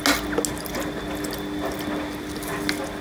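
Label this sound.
clicks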